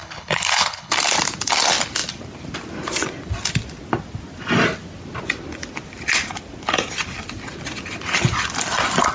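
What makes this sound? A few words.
cellophane wrapper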